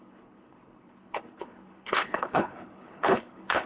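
A knife being handled: two faint clicks, then from about halfway a run of about five sharp metal clicks and clinks.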